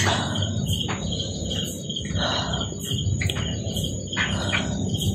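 Insects chirping steadily in a fast, evenly pulsing trill. A few short noisy sounds come through at times over a low steady rumble.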